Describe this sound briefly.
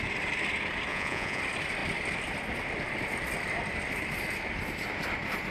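Diesel-hauled passenger train running steadily, heard from an open coach window behind a Class 47 locomotive: a continuous rush of wheels on the rails mixed with wind, with a steady high hum running through it.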